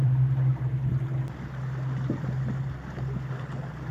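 Motorboat engine running at a steady drone, with wind and water noise over it.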